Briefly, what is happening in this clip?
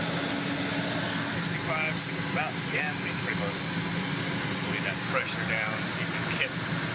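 VFD-driven water booster pump running steadily: a continuous mechanical drone with a thin, steady high whine over a low hum.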